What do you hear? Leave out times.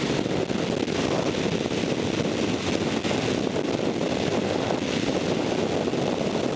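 Microlight aircraft engine and propeller held at full power through the takeoff run and climb-out, a steady, unbroken drone.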